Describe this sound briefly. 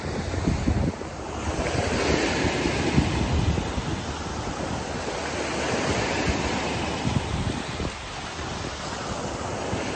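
Small surf waves breaking and washing up the beach.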